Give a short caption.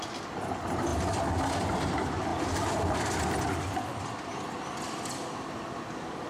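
Melbourne A-class tram passing through a tram-track intersection.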